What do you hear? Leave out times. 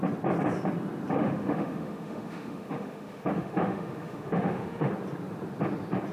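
Fireworks going off: a rapid, irregular series of bangs and pops in clusters.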